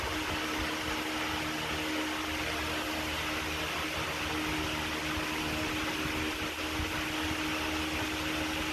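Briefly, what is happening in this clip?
Steady hum and whir of a running fan.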